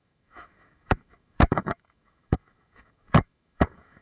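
Handling noise on the camera: about half a dozen sharp, loud knocks and taps at uneven intervals as fingers bump and rub against the camera body near the microphone, with faint rustling between them.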